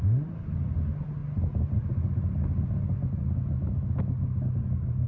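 Nissan Z roadster's V6 engine on the move with the roof open. The engine note dips just after the start, climbs quickly, then holds a steady, higher drone. Wind noise runs over it.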